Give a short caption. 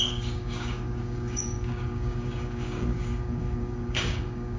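Light bulb being screwed into an overhead socket with a long bulb-changer pole: a few faint scrapes, clicks and short squeaks.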